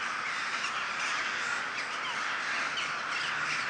The crows awaken in the Cismigiu Gardens.
Recorded using a Tascam DR 22WL.
București, Romania, August 2016